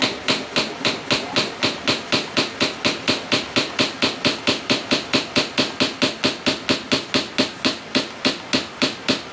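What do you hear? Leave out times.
French press plunger pumped up and down through milk to froth it, giving a run of sharp plastic clacks.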